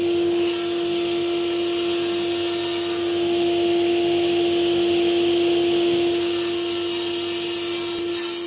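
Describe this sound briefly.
Table saw starting up.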